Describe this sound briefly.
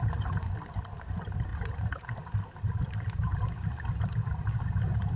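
A scuba diver breathing through a regulator, heard through an underwater camera housing.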